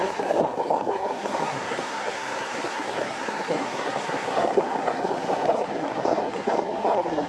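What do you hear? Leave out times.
Ocean surf breaking on a beach, with wind buffeting the microphone: a steady rushing noise.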